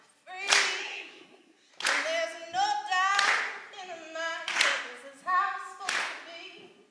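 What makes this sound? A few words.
singing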